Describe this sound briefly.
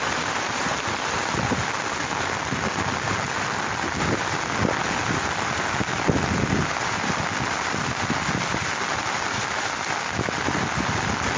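Steady rain falling on wet grass and standing water in flooded fields, a continuous even hiss.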